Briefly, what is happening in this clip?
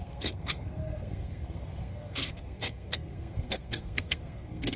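Paintbrush dabbing and scratching on watercolour paper.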